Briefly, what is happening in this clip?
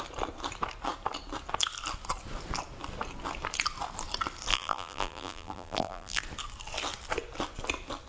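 Crunching and chewing of deep-fried glutinous rice cakes (you zha gao): the crisp fried crust crackles in quick, dense, irregular bites.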